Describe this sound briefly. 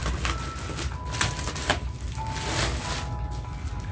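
Clear plastic wrapping crinkling and rustling in irregular bursts as it is handled and pulled off a new laptop.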